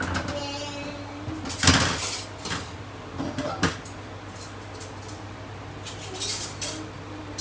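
Dinner plates being handled and set down on a kitchen counter: scattered knocks and clinks, the loudest about two seconds in, over a steady low hum.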